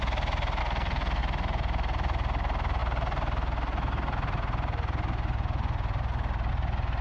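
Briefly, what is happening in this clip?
Bell Boeing MV-22 Osprey tiltrotor on the ground with its nacelles tilted up, its two Rolls-Royce T406 turboshaft engines and three-bladed proprotors running steadily. Loud, even turbine noise with a fast low beat from the rotor blades underneath.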